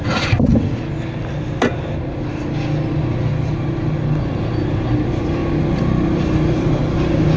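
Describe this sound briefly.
Stainless-steel cooking pots and lids knocking a few times as they are handled and set down.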